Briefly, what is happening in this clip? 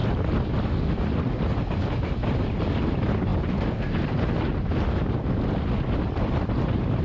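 Heavy wind buffeting the microphone held out of a passenger train running at speed, over the train's steady running noise.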